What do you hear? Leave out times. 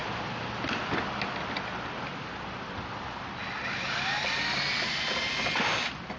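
A few light clicks and knocks of handling.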